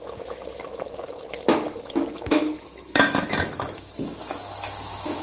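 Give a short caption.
Metal ladle stirring boiling chicken gravy in an aluminium pressure cooker, with liquid sloshing and several sharp clanks of the ladle against the pot.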